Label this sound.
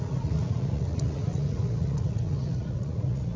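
rumble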